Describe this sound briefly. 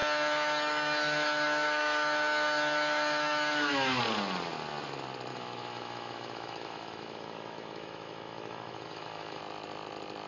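O.S. 120AX Special model-airplane glow (nitro) engine swinging an APC 16x8 propeller. It starts from an electric starter and settles into a steady idle.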